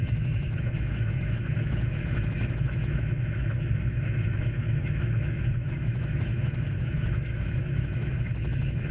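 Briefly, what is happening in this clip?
Steady wind buffeting and road rumble on a bicycle-mounted camera riding along a paved path, a loud continuous low rumble with faint scattered ticks from the bike and mount.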